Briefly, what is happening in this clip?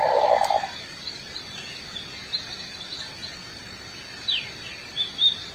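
Small birds chirping in short, scattered high calls.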